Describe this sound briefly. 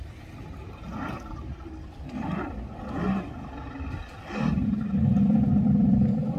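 Speedboat's outboard motor ticking over quietly under wind noise on the microphone.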